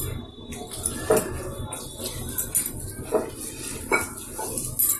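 A hand mixing and rubbing dry flour dough in a glass bowl: soft, scratchy rubbing broken by a few light knocks and clinks against the bowl, the sharpest near the end.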